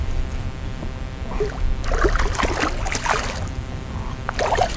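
Water splashing beside a kayak as a hooked white bass thrashes at the surface while it is reeled in, in splashy patches about two seconds in and again near the end.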